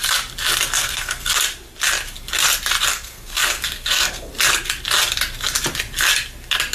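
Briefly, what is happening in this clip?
Turkey wing bone being hand-sanded with sandpaper.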